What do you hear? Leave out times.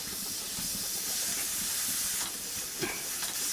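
Steady hiss of food cooking over the fire, starting abruptly just before and holding even, with faint low knocks beneath.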